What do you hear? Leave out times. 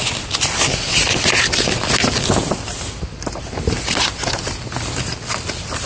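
A folded paper leaflet rustling and a plastic DVD case clicking as they are handled, with scattered light clicks and taps throughout.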